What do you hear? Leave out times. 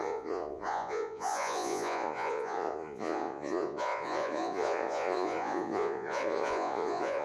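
Several large dogs barking together, their barks and yelps overlapping without a break.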